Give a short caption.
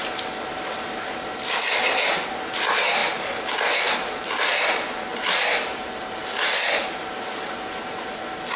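Kitchen knife slicing an onion on a wooden cutting board.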